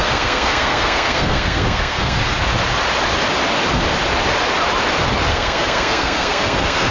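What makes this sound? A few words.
ocean waves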